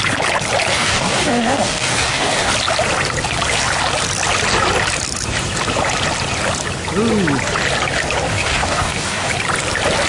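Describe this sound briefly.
Shallow river current babbling and rippling around a wading angler's legs, a steady water noise.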